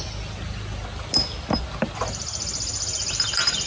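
A few sharp metallic clinks with a short ring, the loudest about a second in: steel cylinder-head bolts being put into the parts basket of a carburetor-dip can.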